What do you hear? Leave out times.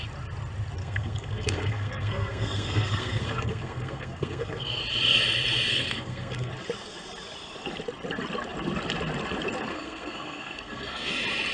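Scuba diver breathing through a regulator underwater.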